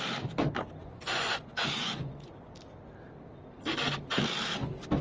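Cordless impact driver driving screws into a small wooden block, running in several short bursts with a quiet pause of about a second and a half in the middle.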